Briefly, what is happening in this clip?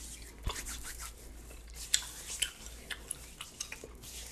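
Bristle brush scrubbed back and forth close to the microphone. Scattered soft clicks come first.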